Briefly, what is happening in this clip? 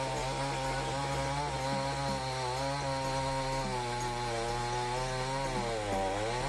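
Two-stroke chainsaw running at high revs while cutting into a banyan limb, its engine note held steady.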